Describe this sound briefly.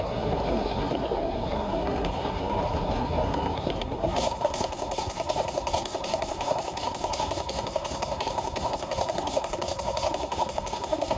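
Live-steam scale Pacific locomotive running, with rumble from its wheels on the track.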